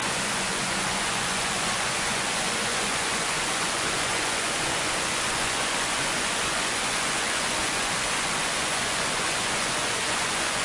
Fountain's - B Cente41.88N-87.61W
Recorded on Zoom H4N. Listening to the stepped waterfall from below on the West side of the fountain.
IL, USA, 14 June 2017